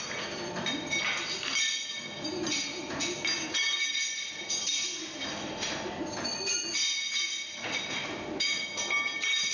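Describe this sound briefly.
Repeated clinking and knocking of metal and wood as workers handle a traditional vertical basket wine press by hand during the retrousse, when the pressed grape cake is broken up and re-piled. A steady hum runs underneath.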